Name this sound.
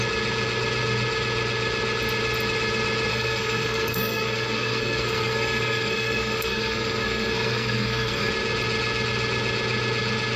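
milling machine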